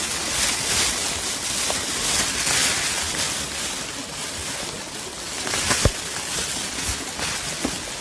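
Thin plastic raincoat rustling and crinkling as it is pulled on over the head and shoulders, over a steady patter of rain. A few sharp crackles of the plastic come after the middle.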